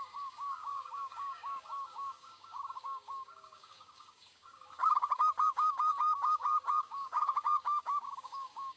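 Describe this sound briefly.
Zebra dove (perkutut) cooing.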